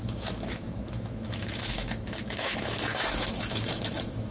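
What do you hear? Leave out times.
A trading-card box and its foil card packs being opened by hand.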